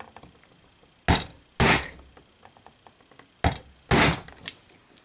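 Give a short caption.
Hammer taps on a tool held against a die-cast figure's knee pin.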